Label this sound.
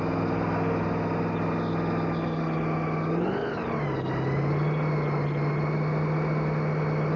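car engine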